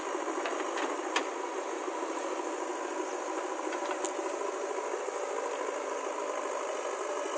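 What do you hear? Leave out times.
Diesel engine of a heavy earth-moving or farm machine running steadily, with a rattle and a few sharp metallic knocks now and then.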